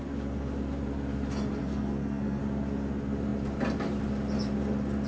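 Steady low mechanical hum with a few faint knocks in the second half.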